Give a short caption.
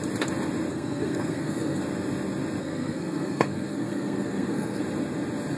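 Steady hum and rush of air from a Boeing 757's cabin air conditioning while the airliner sits parked at the gate.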